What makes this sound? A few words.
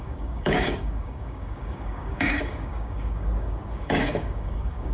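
saucepan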